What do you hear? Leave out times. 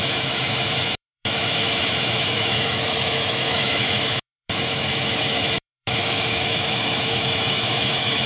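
Mi-17 military transport helicopter running on the ground: a steady, loud whine of its turbine engines over a constant hum.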